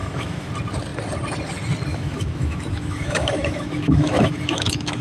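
Water lapping against a small boat's hull, with a faint steady hum and a few light knocks, the loudest about four seconds in.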